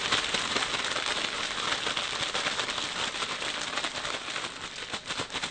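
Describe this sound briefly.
Zip-top plastic bag of crappie cubes and seasoning being shaken by hand.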